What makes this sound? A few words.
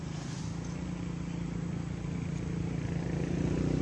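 vehicle engine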